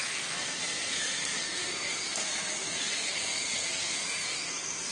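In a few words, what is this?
wrench on bolt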